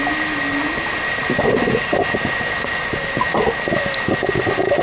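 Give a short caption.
Underwater sound picked up by a compact camera.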